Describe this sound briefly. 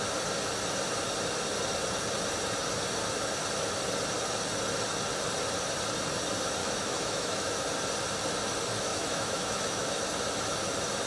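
Gas canister stove burning at full flame with a steady rushing hiss, heating a metal mess kit pan of water that is nearing the boil.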